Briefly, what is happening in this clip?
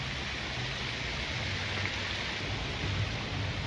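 Fountain water cascading down a stepped pyramid basin and splashing into the pool: a steady rushing splash.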